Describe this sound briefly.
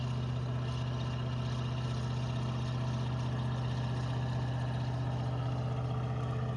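Fire engine's engine running at a steady speed.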